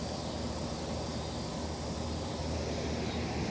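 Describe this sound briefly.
Steady low mechanical hum over a broad rumble.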